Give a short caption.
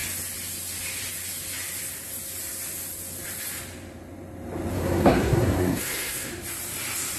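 Steady machinery hum from a powered-up Doosan HP 4000 II horizontal machining center, with stretches of high hiss and a few brief dips in level.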